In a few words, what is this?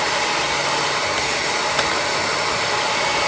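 hair dryer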